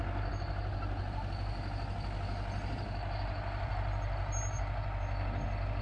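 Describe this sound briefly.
Komatsu D31-17P crawler dozer running steadily up close: its diesel engine and the clatter of its steel tracks as it pushes and spreads gravel.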